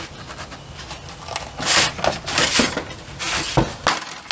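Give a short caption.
Thin scored aluminum sheet being bent back and forth by gloved hands, with many irregular sharp clicks, crackles and pops as the metal flexes and breaks along the score lines.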